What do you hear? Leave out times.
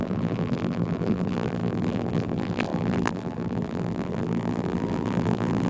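An Embraer ERJ-145XLR's Rolls-Royce AE 3007 turbofan engines, heard from inside the cabin, spooling up for takeoff. A steady engine noise grows louder as the jet starts its takeoff roll, with whines rising in pitch.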